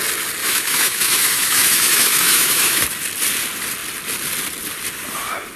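Crinkling and rustling of a food wrapper being handled as sandwiches are unwrapped, a dense crackle that is loudest about two seconds in and fades towards the end.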